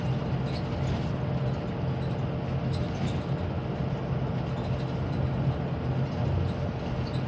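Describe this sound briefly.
Steady cabin noise of a vehicle cruising at highway speed: a low engine drone and road noise, with a faint steady whine above it and a few light rattles.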